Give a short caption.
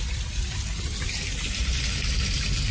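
Low rumble of a car driving slowly, heard from inside the cabin, with a steady hiss over it.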